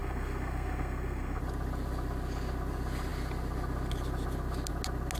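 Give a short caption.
Car engine idling steadily, heard from inside the cabin of a stationary car.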